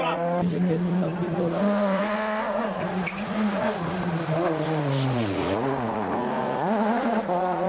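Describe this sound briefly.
Rally kit car engines running hard. One car is accelerating with rising revs. After a cut, a Škoda Octavia Kit Car's two-litre four-cylinder comes past at high revs.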